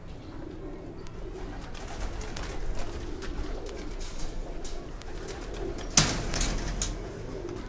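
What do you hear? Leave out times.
Domestic pigeons cooing in a low, wavering drone.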